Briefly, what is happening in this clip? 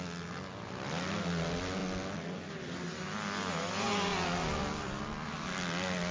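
Several motocross bikes racing through a dirt corner, their engines revving up and down over and over as riders throttle and shift, with overlapping engines rising and falling in pitch.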